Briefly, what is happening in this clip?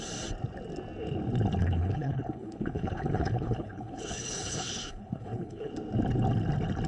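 Scuba breathing heard underwater through a camera housing.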